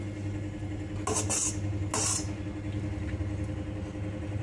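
A metal spatula scraping twice through rice against a stainless steel kadai, two short scrapes about a second apart, over a steady low hum.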